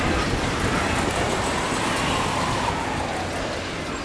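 Pharaoh's Fury swinging-ship ride in motion: a steady mechanical rumble and rushing, with a tone that rises and falls over a couple of seconds as the boat swings.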